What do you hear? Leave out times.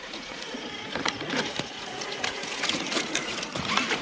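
Dry leaf litter and twigs rustling and crackling, with many irregular small clicks and snaps.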